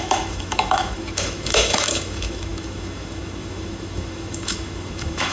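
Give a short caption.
Metal spoon clicking and scraping against a glass bowl and a slime container as clear slime with pearl beads is spooned out.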